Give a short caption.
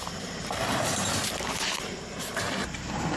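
Hand pallet jack under a heavy load, its wheels rolling and crunching over gravel, with scattered clicks and knocks over a low steady rumble.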